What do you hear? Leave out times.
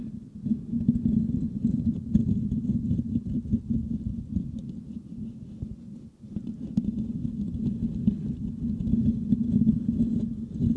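Fingertips scratching and rubbing directly on the metal mesh grille of a Blue Yeti microphone: a close, rapid, crackly scratching that is deep and muffled.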